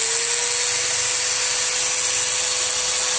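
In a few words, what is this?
angle grinder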